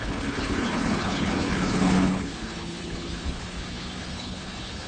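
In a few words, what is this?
jet engine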